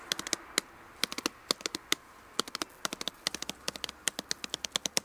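Hands tapping out a quick, uneven rhythm of sharp strikes, several half a second in short clusters.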